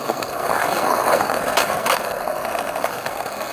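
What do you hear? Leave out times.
Skateboard wheels rolling on concrete.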